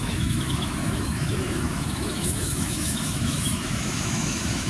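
Steady low outdoor rumble, with small birds trilling faintly now and then.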